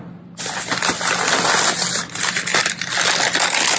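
Crumpled packing paper crinkling and rustling as it is handled to unwrap a candle, starting about half a second in and going on without a break.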